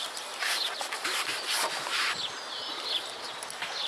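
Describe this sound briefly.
Small hand trowel scraping and digging through lumpy, stony soil.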